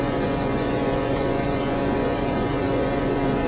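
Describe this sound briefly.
Steady electrical mains hum over a hiss of background noise, with a few faint, soft ticks scattered through.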